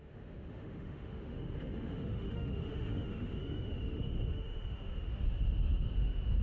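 Pair of Class 450 Siemens Desiro electric multiple units arriving, their wheels rumbling on the rails with a steady high whine over it. The sound fades in at the start and grows louder as the train comes nearer.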